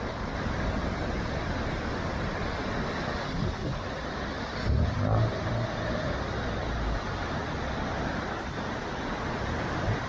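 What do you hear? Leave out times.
Big waves breaking on rocks: a steady roar of surf.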